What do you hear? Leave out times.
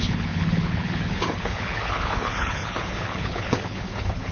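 Metal spatula stirring chickpeas and potatoes in a metal kadai, scraping the pan in a few sharp clicks over a steady hiss.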